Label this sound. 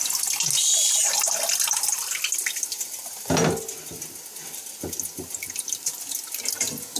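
kitchen sink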